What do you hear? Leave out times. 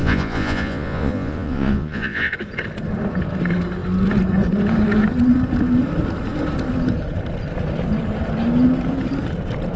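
Fat bike riding over a dirt forest trail: tyres rolling with a steady rumble and a hum that rises and falls with speed, plus scattered rattles and knocks from bumps.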